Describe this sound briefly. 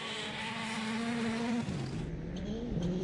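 A World Rally Car's turbocharged 1.6-litre four-cylinder engine at full attack on a gravel stage, revs dipping and climbing again several times as it approaches and grows louder.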